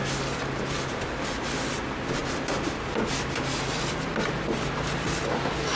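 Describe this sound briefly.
Shop rag rubbing and wiping around an engine's fuel fitting to clean off leaked fuel, with a few scattered light knocks and clicks over a faint steady low hum.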